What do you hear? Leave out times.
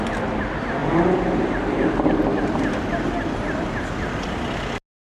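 Chevrolet Corvette C7 Stingray's 6.2-litre V8 with a Corsa aftermarket exhaust pulling away in traffic.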